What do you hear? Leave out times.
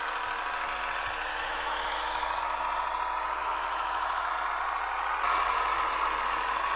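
Model railbus with trailer car running along the layout track.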